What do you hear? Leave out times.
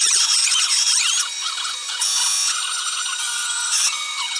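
Stepper motors of a homebuilt CNC machine whining as they drive its axes.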